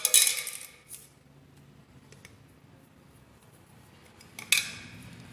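Plastic power bank casing being pried open with a small screwdriver: a quick run of clicks and scraping as the clips let go, then one sharp click about four and a half seconds in, over a low steady hum.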